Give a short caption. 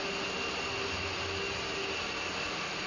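Handheld electric core drill running steadily, its core bit boring through the concrete wall of a sump: a constant motor whine over steady grinding noise.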